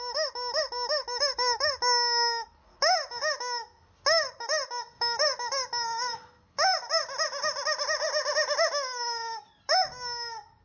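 Yellow rubber screaming chicken toy squeezed over and over, giving loud squawks that rise and fall quickly. They come in several fast runs with short pauses between, some drawn out into a long held honk, and a single squawk near the end.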